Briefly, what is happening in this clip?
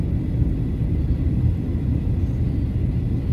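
Cabin noise of a jet airliner in flight: a steady, low rumble of engines and rushing air, with a faint steady high whine above it.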